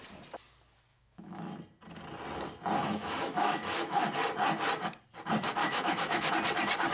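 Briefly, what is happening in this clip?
Suizan folding ryoba Japanese pull saw crosscutting a block of tuart, a very hard hardwood. A few short starting strokes lead into a fast, even rhythm of cutting strokes.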